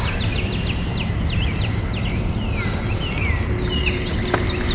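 Wild birds calling: a rapid run of short, high, falling chirps, then a few curving call notes, over a steady low rumble.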